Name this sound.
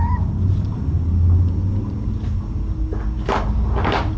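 kitten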